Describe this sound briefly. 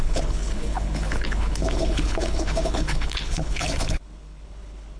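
Toy poodle eating dry kibble from a plastic bowl: close, rapid crunching and chewing with many irregular small clicks.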